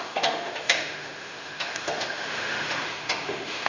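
A few light, irregular clicks and taps from hands working on the wiring inside a metal inverter cabinet, over a faint room hiss.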